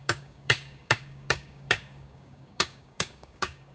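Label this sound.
knife chopping wood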